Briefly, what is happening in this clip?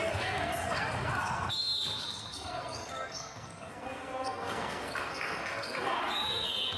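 Pickup basketball game in a gym: the ball bouncing on the hardwood, sneakers squeaking in short high squeals, and players' voices and calls, all echoing in the large hall.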